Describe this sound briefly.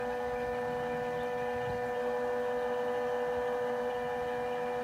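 A reef aquarium pump gives a steady electric hum with several even overtones over a fainter constant low hum.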